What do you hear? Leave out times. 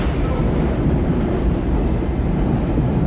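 R46 subway train pulling into a station, its low rumble fading as it slows to a stop.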